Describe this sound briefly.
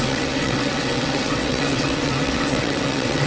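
Aquarium filter running: a steady trickle of moving water over a constant low hum.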